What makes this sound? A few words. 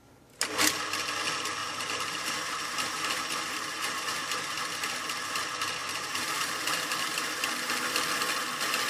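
drill press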